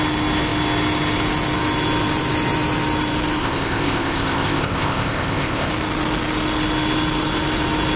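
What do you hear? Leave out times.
Helicopter in flight heard from inside the cabin: a loud, steady engine and rotor drone with a few constant tones running through it.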